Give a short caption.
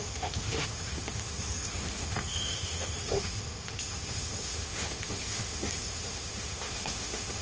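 Outdoor forest ambience with a steady high insect hum.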